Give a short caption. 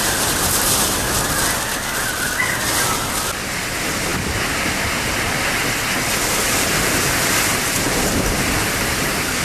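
Hurricane-force wind and heavy rain: a loud, steady rushing noise with gusts buffeting the microphone.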